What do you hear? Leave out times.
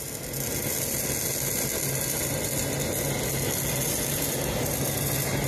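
MIG welding arc crackling and hissing steadily as an oil-port boss is welded onto a steel hydraulic cylinder barrel.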